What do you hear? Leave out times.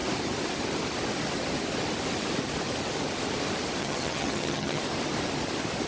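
Waterfall pouring in heavy flow, a steady loud rush of falling water, swollen by recent rain.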